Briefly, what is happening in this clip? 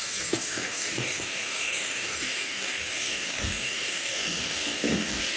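Tap water running in a steady stream onto mussels in a plastic colander in a stainless steel sink, with many clicks of the shells knocking together.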